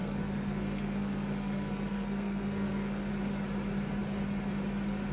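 Ninja multi-cooker running mid-cycle: a steady electrical hum under an even fan noise.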